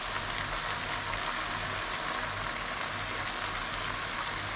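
Sauce simmering and sizzling steadily in a frying pan.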